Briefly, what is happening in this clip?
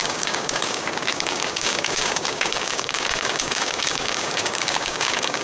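Campfire crackling: irregular sharp pops and snaps over a soft hiss.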